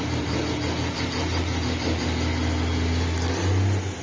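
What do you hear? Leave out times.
Old dump truck's engine running and pulling away under load, its note rising and falling several times as it changes gear.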